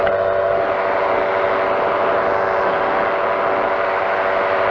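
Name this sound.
aircraft engine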